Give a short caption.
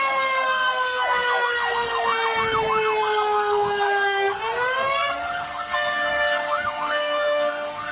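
Several fire truck sirens sounding together as the trucks leave the station.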